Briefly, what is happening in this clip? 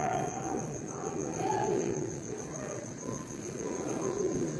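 Insects trilling: a steady, high-pitched call pulsing at an even rate, with no break.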